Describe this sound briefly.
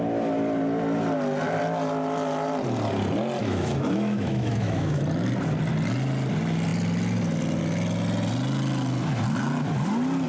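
Engines of lifted mud trucks running hard as they drive through a mud pit, the revs rising and falling over and over while the tyres spin in the mud.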